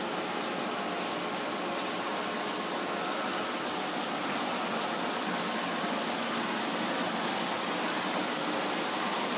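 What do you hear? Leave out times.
Heavy-duty wide belt sanding machine line running: a loud, steady mechanical whir with a few faint steady tones in it.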